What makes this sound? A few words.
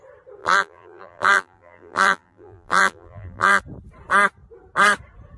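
duck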